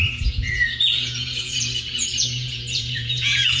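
Birds chirping in many short, high calls, over a faint steady low hum, with a few low thumps in the first half second.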